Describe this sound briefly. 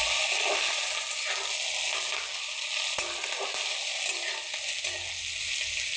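Sliced onions, garlic and chillies sizzling steadily in hot oil in a metal wok, stirred with a spatula that scrapes against the pan now and then.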